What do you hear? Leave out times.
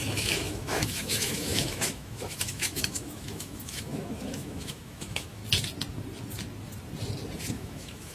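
A pet hedgehog crunching and tearing at a dry treat held in a person's fingers: irregular crisp crunches and crackles, a few of them much sharper than the rest.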